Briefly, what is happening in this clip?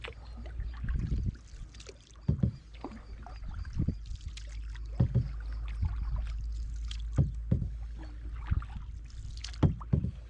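Kayak being paddled with a double-bladed paddle: stroke after stroke of the blades dipping and pulling through the water, with irregular splashes and sharp knocks, over a steady low rumble.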